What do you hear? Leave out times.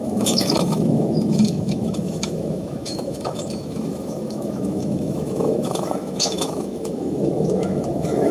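Breeze rumbling on the microphone.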